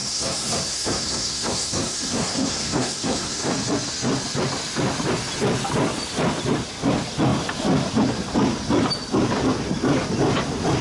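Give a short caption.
Pennsylvania Railroad 643, an 0-6-0 steam locomotive, working with a loud steady hiss of steam.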